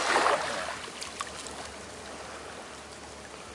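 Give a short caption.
Shallow surf washing over sand at the water's edge.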